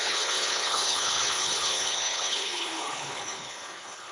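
Metabo sliding mitre saw running and cutting a small strip of wood. From about halfway through, its motor winds down with a falling whine.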